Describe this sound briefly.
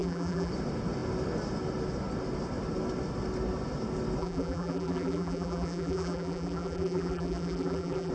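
Cabin noise of an Airbus A321neo taxiing.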